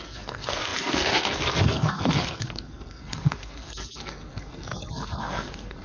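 Newspaper pages rustling as they are handled and turned, in bursts, loudest about a half to two seconds in.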